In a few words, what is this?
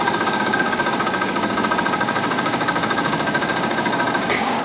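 impact wrench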